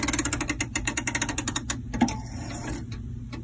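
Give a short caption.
Rimbault bracket clock being wound with its crank key.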